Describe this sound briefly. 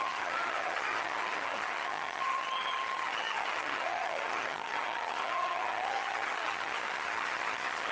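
Studio audience applauding steadily and at length.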